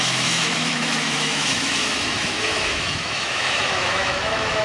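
Twin-turboprop transport aircraft landing: a steady, loud drone of its two turboprop engines and propellers, with the tones shifting in pitch near the end as it reaches the runway.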